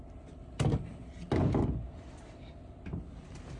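Dull handling knocks against wooden storage shelving and stored car parts: one about a second in, a louder double knock about one and a half seconds in, and a faint tap a little after three seconds.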